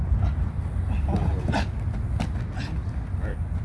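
Wind rumbling on the microphone, with a few sharp slaps about a second and a half and two and a half seconds in and brief distant voices.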